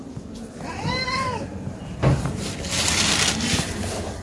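A domestic cat meows once, a short meow that rises and falls about a second in. It is followed by a stretch of rustling noise and a single light knock near the end.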